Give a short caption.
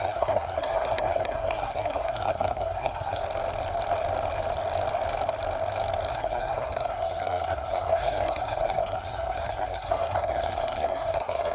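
Steady rush of riding a mountain bike along a gravel track: wind on the microphone and tyres rolling over loose stones, with small scattered rattles and clicks.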